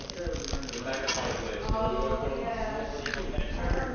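A clear plastic bag of M&M candies crinkling as it is handled close to the microphone, with a few sharp knocks and a voice in the background.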